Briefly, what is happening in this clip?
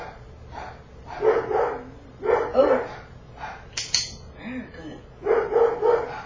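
A dog barking in short runs of two or three barks.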